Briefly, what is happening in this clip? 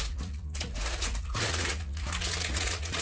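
A plastic snack packet crinkling in irregular bursts as it is handled and fingers rummage inside it.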